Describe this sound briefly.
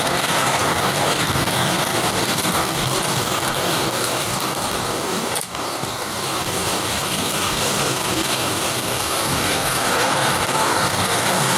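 Battery-powered Plarail toy train, a full-length 323 series set, running on plastic track with a steady whir of its small motor.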